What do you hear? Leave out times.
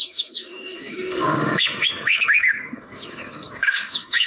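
Songbirds singing.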